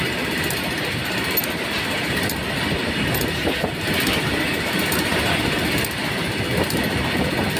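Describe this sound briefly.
BTPN petrol tank wagons of a freight train rolling past at speed: a steady rumble of steel wheels on the rails with rapid repeated clacking over the rail joints.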